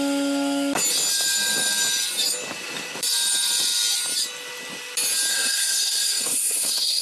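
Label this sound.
table saw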